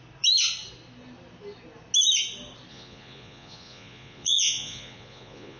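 Rainbow lorikeet giving three short, high-pitched calls, about two seconds apart.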